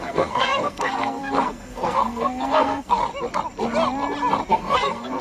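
A group of chimpanzees calling over one another: many short calls bending up and down, with lower held notes of about half a second coming again and again.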